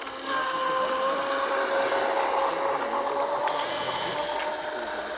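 Radio-controlled Formula 1 tunnel-hull catamaran model boat running at speed. Its motor gives a steady whine over the hiss of the hull on the water. It gets louder about half a second in and slowly fades toward the end.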